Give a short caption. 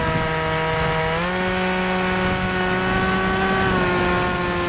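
Wild Hawk RC airplane's micro jet motor running in flight, a steady pitched whine over rushing air, recorded close up from an onboard camcorder.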